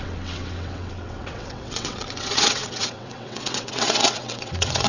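Lid of a hot bread cloche being lifted off its base in an open oven with a pot holder: brief clattering scrapes and rustles about two seconds in and again about four seconds in, over a steady low hum that drops away about three seconds in. This is the uncovering of the loaf partway through the bake.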